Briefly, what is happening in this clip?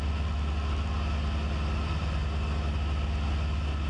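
Cessna 172P's four-cylinder Lycoming engine and propeller droning steadily in level flight.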